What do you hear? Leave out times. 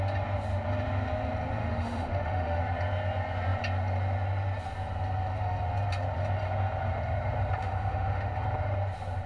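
Ford Escort Mk2's Cosworth race engine heard from inside the stripped cabin, running hard under load on track.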